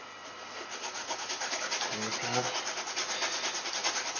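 Small file rasping against a polystyrene plastic kit part in quick, even back-and-forth strokes, about five or six a second, starting about a second in, smoothing off the excess plastic left where a sprue spur was cut away.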